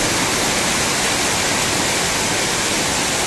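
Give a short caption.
Heavy rain falling steadily, an even hiss with no single drops or other events standing out.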